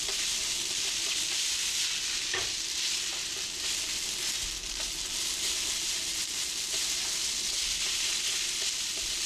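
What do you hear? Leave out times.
Spaghetti sizzling in a hot frying pan as it is tossed and stirred with wooden chopsticks: a steady frying hiss, with a few sharp clicks of the chopsticks against the pan.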